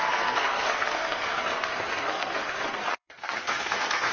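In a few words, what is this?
applause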